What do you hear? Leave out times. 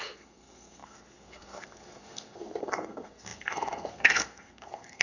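A small dog 'talking'.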